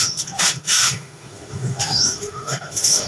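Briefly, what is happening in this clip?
Rubber flip-flops slapping on a concrete floor in a string of short sharp footsteps, with birds chirping in the background.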